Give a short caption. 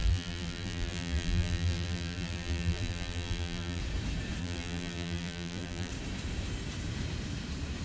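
Freight train rolling past: a steady rumble and clatter of freight-car wheels on the rails.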